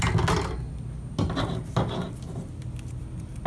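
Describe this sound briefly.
Plastic 6-pin power connectors on a power supply's cables being pushed into the sockets of an Antminer A3 crypto miner's hashboards: scattered small clicks as they latch, with the rustle and knock of the bundled cables being handled.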